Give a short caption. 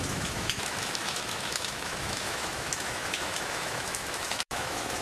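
Heavy rain pouring steadily onto leaves and paving in a summer thunderstorm.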